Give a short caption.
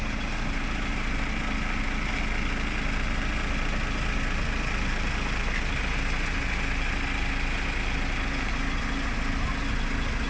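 DAF XF 460 tractor unit's PACCAR MX-13 six-cylinder diesel idling steadily, a low even rumble.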